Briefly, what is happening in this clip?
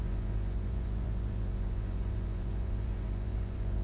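Steady electrical mains hum with a faint hiss, picked up by the recording microphone.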